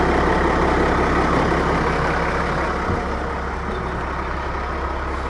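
Cummins 8.3-litre C-series 12-valve diesel in a Peterbilt 330 semi, fitted with compound turbos, running steadily at idle.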